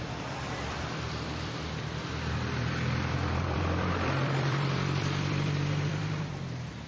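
A motor vehicle passes close by, a low engine hum over road noise that swells a couple of seconds in, is loudest around the middle, and fades near the end.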